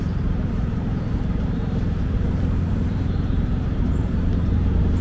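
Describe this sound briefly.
Small birds chirping faintly now and then over a steady low rumble.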